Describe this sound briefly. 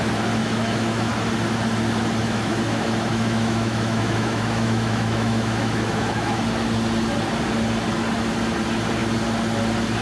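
An R160 subway car standing in the station with its doors open, giving off a loud, steady hum from its onboard equipment: a low drone with a higher tone over it, the low drone briefly dipping now and then.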